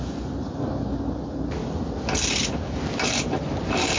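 Hand ratchet clicking in three short strokes about a second apart, backing out the front brake caliper bolts.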